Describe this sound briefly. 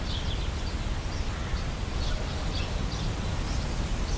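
Outdoor field recording of birds chirping, short high calls scattered irregularly throughout, over a steady low rumble and hiss.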